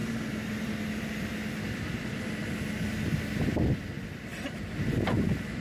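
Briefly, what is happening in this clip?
Excavator's diesel engine running steadily.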